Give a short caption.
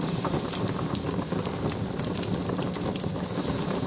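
Steady crackling patter: a dense run of small clicks over a soft hiss.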